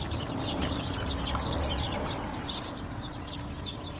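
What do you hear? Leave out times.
Small birds chirping busily in the background, with a steady low rumble underneath.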